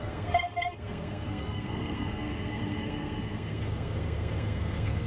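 Case IH 8250 Axial-Flow combine running under load while harvesting wheat with a draper header, heard from inside the cab as a steady low engine and machinery hum. A short pitched sound is heard about half a second in.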